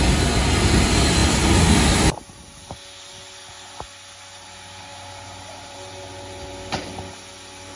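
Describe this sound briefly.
Steam-hauled train running into a station: a loud rumble of wheels on rail.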